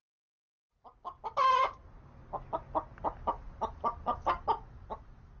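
Rooster clucking: one short squawk about a second in, then a run of quick clucks, about four a second, lasting some three seconds.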